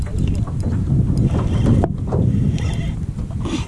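A spinning reel being cranked under the pull of a hooked bass, its handle and gears clicking over a steady low rumble, with one sharp click about halfway.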